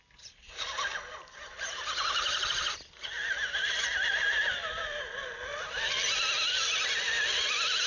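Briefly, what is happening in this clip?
Radio-controlled mud truck's drive motor and gears whining, the pitch rising and falling with the throttle and cutting out briefly several times as the throttle is released.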